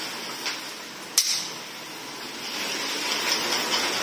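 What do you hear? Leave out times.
Steady rushing noise with an occasional sharp click.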